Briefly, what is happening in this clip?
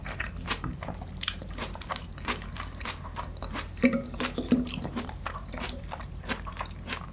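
Close-miked chewing of Puszta salad (pickled cabbage, peppers and onion) with herring: a steady run of small wet crunches and mouth clicks.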